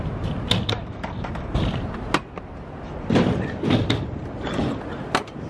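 Stunt scooter wheels rolling on concrete, with several sharp clacks as the scooters' decks and wheels hit the ground during tricks.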